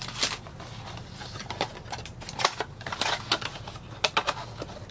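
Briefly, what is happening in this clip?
Cardboard NBA Hoops trading-card blaster box being torn open by hand.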